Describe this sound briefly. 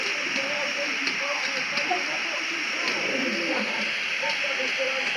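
Steady hiss of the flame from a butane soldering iron's blowtorch head, held on a thread-locked steel bolt to heat it and soften the thread lock.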